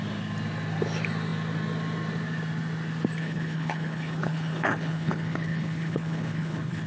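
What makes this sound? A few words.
tractor engine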